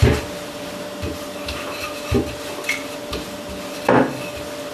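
Wooden rolling pin rolling out roti dough on a floured stone counter: soft rubbing with a few light knocks, and one sharp knock about three and a half seconds in.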